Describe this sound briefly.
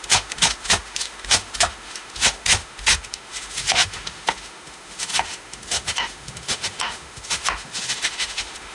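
Chef's knife chopping green onion and onion on a wooden cutting board.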